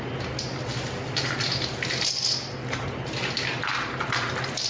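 Hands kneading and squishing thick cookie dough studded with M&M candies in a stainless steel mixing bowl: irregular squelching scrapes with short clicks.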